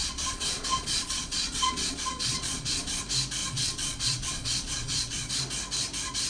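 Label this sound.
sandpaper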